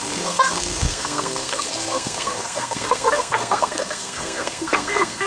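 A flock of young chickens clucking, with many short, scattered calls that grow busier from about halfway through.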